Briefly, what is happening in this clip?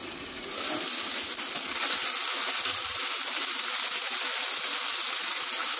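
Soya chunks frying in shallow oil under a glass lid, a dense high-pitched sizzle with the oil spattering.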